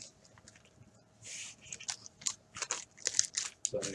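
The wrapper of a trading-card pack crinkling and crackling as it is handled: a brief rustle about one and a half seconds in, then a run of short, light crackles and clicks.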